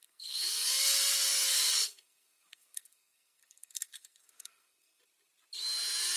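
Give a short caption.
Cordless drill drilling out a rivet in a die-cast toy's base plate, in five separate runs: two short ones.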